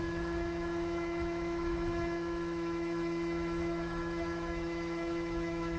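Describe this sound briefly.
HobbyKing Swampdawg RC airboat's electric motor and air propeller running.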